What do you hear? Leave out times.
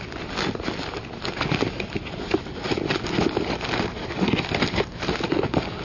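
Clear plastic bag crinkling and a cardboard mailer being torn open by hand: irregular rustling with scattered sharp snaps of the tearing card.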